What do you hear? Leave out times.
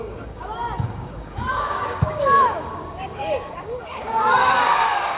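Children shouting and calling during a volleyball rally.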